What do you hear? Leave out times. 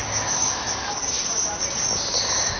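Insects chirring: a steady high-pitched drone, broken by brief gaps.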